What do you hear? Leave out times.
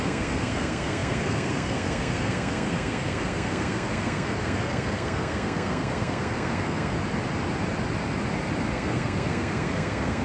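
Waterfall and river water rushing, a steady, even wash of noise that does not change.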